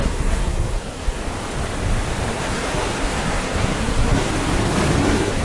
This is a bad recording of a magnificent sound that is caused by the tide pushing into an enclosed space under a large rock creating a thunder sound, using a Zoom H4n. Apologies for handling noise/quality hope to return with a better recording sometime as it was a tricky spot!